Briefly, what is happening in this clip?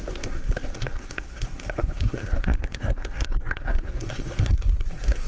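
Water sloshing and gurgling around a camera held just below the sea surface, heard muffled through the waterproof housing, with a constant low rumble and many small clicks and knocks.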